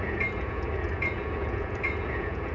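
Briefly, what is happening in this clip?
MTH Proto-Sound 3 sound system of an O-gauge Alco RS-11 model diesel locomotive.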